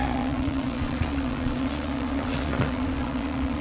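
A steady hum, with a few faint knocks from the front brake rotor and steering knuckle being turned by hand.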